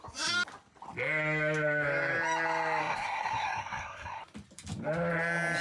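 Sheep bleating: a short bleat near the start, a long drawn-out bleat of about two seconds starting about a second in, and another beginning near the end.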